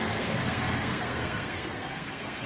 Akihabara Tokyo - In front of Patchinko Hall
Sliding door of patchinko hall opens from time to time and let out patchinko hell.